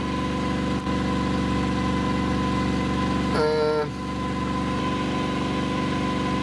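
A generator engine running steadily under load while it charges the battery bank. A brief higher-pitched sound comes about three seconds in.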